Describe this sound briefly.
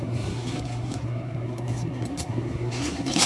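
Wood sticks rubbing and scraping against the concrete-block feed tube of a rocket mass heater as kindling is fed into the fire.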